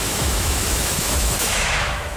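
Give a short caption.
Gunshots fired at deer.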